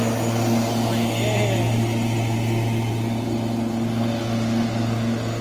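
Bosch corded electric lawnmower running with a steady, even hum as it is pushed across grass.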